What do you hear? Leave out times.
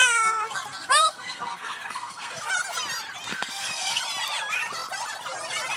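Sped-up voices and chatter, raised to a squeaky, high pitch.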